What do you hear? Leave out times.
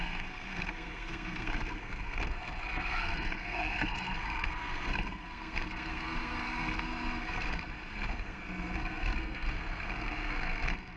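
Onboard sound from a radio-controlled short course truck.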